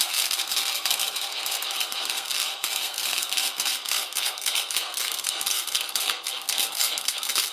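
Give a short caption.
Harbor Freight 90-amp flux-core wire welder arc.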